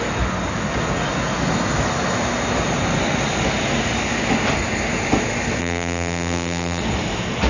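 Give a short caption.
Kintetsu electric train pulling out of the station and picking up speed. A low motor hum rises slowly in pitch, and the wheels clack over rail joints.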